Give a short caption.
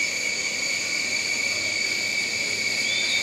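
Crickets or other night insects chirring steadily and faintly in a quiet evening ambience, several high steady tones at once.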